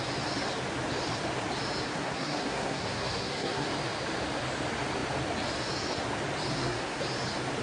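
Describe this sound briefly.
Shallow rocky stream rushing steadily.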